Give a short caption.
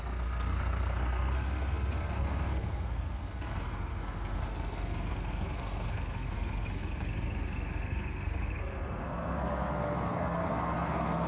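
Heavy engines idling steadily with a deep rumble.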